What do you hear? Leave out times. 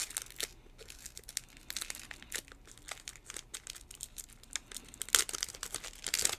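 Wrappers of 2020 Panini Donruss football card packs being torn open and crinkled.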